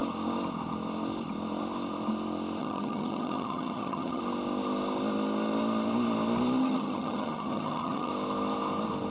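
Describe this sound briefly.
Husqvarna dirt bike engine revving unevenly in short throttle bursts, with knocks and clatter, while crawling over rocks.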